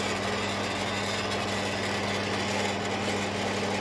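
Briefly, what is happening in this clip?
A scriber scratches a line across a steel plate, ending in a click.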